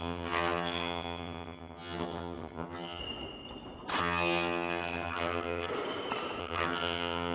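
Badminton rally: a shuttlecock struck back and forth with rackets in a run of sharp hits, about one a second, echoing in a large hall. Shoes squeak briefly on the wooden court floor. Onlookers' voices rise near the end.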